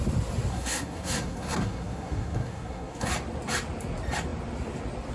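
Scattered rubs and short knocks of hands and a small tool working against wooden wall siding, the sharpest knock about one and a half seconds in, over a steady low wind rumble on the microphone.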